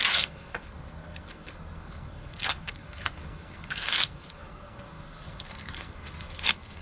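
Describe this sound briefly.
Hands handling something dry and crackly: about half a dozen short scraping, crackling rustles come and go over a low steady hum.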